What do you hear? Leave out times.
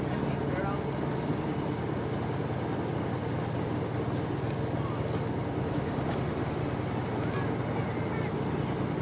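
A boat's engine running steadily with a low hum, heard from on board.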